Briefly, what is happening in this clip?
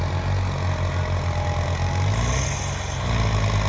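Power-upgraded tractor diesel engines running steadily.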